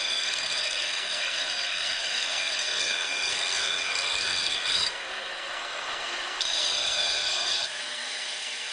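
Angle grinder grinding steel: a steady high whine with a rough scraping edge. The sound changes abruptly about four and a half, six, and seven and a half seconds in as one grinding take gives way to another.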